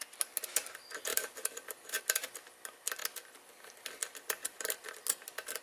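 A steel lock pick rocked up and down in a multi-shearline lock's paracentric keyway, scraping and clicking against the pin tumblers under light tension: a run of irregular light clicks and ticks, several a second.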